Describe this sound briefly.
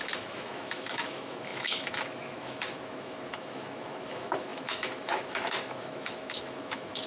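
Short, sharp clicks and taps of a small screwdriver and metal lens parts being worked and handled while a Sigma 500mm f4.5 telephoto lens is taken apart.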